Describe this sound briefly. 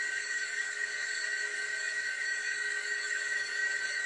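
A steady high-pitched whine made of several held tones.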